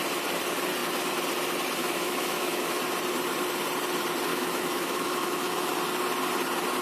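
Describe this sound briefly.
Diesel engine of a Sri Lankan diesel multiple unit's power car idling while the train stands at the platform: a loud, steady hum that holds one pitch.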